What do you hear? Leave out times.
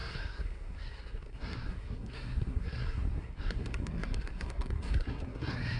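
Wind buffeting the microphone on a bicycle coasting downhill, growing louder as it picks up speed.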